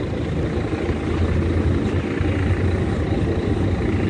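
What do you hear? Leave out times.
Mercedes-Benz Citaro O530 city bus's diesel engine idling steadily.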